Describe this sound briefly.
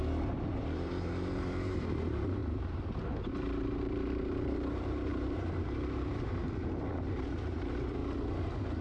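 Motorcycle engine running steadily at cruising speed, heard from on board, with wind rushing over the microphone.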